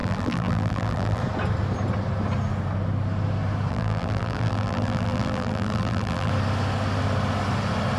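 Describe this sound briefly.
Caterpillar 235 hydraulic excavator's diesel engine running steadily as the boom and bucket are worked.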